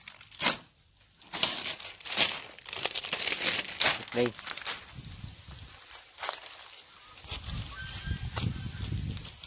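Thin plastic wrapping crinkling and tearing in a run of sharp crackles as it is pulled off a new wire grill rack, with a low rumble in the last couple of seconds.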